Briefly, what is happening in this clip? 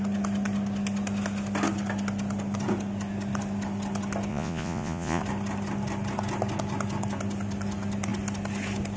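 Coconut copra slicing machine running: a steady motor hum under a dense, rapid clatter of blades cutting coconut flesh into thin slices.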